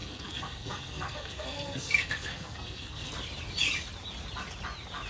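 Chickens clucking among a group of piglets eating at a trough, with many short chewing and rustling sounds; two louder, sharp calls stand out about two and four seconds in.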